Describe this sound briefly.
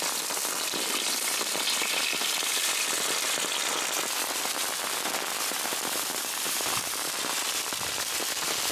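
Small onions frying in hot oil in an iron wok, a steady, dense sizzle with crackling.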